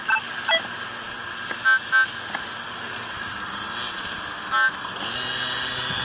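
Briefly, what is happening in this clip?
Minelab CTX 3030 metal detector giving short target beeps as it is swept over the ground.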